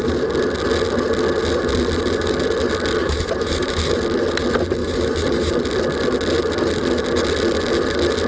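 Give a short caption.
Steady rush of wind and road noise on a bicycle-mounted camera's microphone at racing speed: a loud, unchanging rumble with a low drone.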